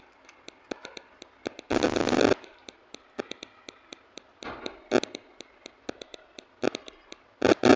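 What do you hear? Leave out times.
Close-miked eating sounds from a person eating roti and vegetables by hand: many sharp mouth clicks and chewing sounds.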